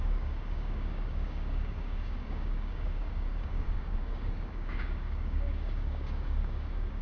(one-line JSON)
{"title": "Brussels, Mont des Arts, the chimes / Le Carillon", "date": "2008-07-24 09:31:00", "description": "Brussels, Mont des Arts, the chimes.\nBruxlles, le carillon du Mont des Arts.", "latitude": "50.84", "longitude": "4.36", "altitude": "53", "timezone": "Europe/Brussels"}